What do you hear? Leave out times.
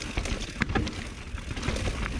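Mountain bike running fast down a dirt trail: a constant rush of wind buffeting the camera microphone, with tyre noise on the dirt and many rattles and knocks from the bike over bumps, roots and rocks.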